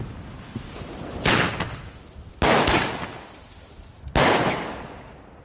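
Broekhoff Thunderking Trickshot firecrackers going off after their fuses fizz: three loud sharp bangs, the first nearly one and a half seconds in, then about a second and a second and a half apart. The last two ring out for about a second each. Each cracker shoots a red mine and ends in a titanium salute bang.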